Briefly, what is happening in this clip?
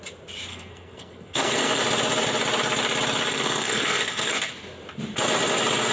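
Pneumatic impact wrench running on bolts under a vehicle.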